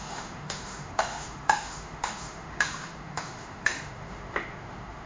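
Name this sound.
bowl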